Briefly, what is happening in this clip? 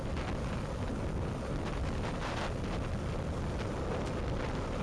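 Loud, steady wind rushing over the microphone of a longboarder riding fast downhill, with the rumble of skateboard wheels rolling on tarmac underneath.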